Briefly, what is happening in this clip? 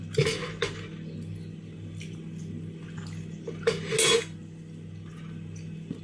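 Serving spoons scraping and knocking against a large metal cooking pot and a plastic tub as cooked jollof rice is scooped out. The scrapes and light clicks are broken by four louder knocks spread through, over a steady low hum.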